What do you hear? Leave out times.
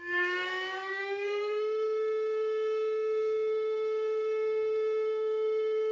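Emergency-alert siren sound.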